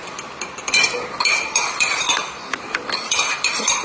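Metal spoon clinking against the inside of a ceramic mug while stirring yogurt: about a dozen quick, uneven ringing taps, starting about a second in.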